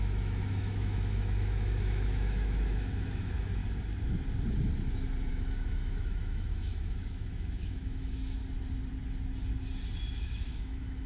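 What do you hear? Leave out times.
Diesel train on non-electrified track.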